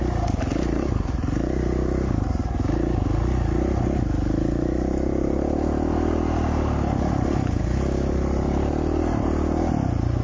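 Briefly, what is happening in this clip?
Single-cylinder four-stroke KTM 450 XC-F dirt bike engine running on and off the throttle, its revs rising and falling continually as it climbs and turns along dirt single track.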